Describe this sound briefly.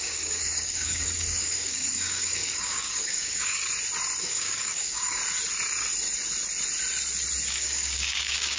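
Night chorus of frogs and tree frogs: many short calls scattered over a steady high-pitched chorus.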